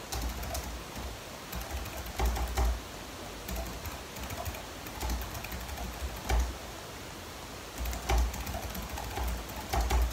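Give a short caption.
Soft typing on a slim, low-profile wireless keyboard.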